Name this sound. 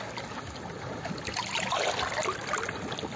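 water lapping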